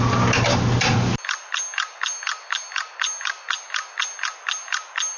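Regular mechanical ticking, about five sharp clicks a second, starting about a second in. Before it there are a couple of faint clicks.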